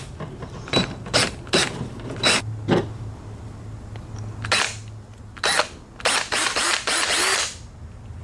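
Cordless drill with a 5/32-inch bit drilling a small hole through a piece of PVC pipe, run in a quick series of short trigger bursts with a thin motor whine, then a few more spaced bursts and a longer run of about a second near the end.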